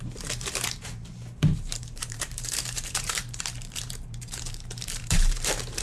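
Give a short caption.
Foil trading-card packs of 2013 Innovation basketball being torn open and crinkled by hand, with the cards inside handled, in repeated rustling bursts.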